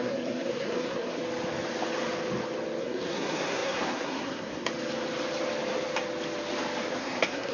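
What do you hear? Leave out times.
Wind harp (aeolian harp) strings sounding in the wind.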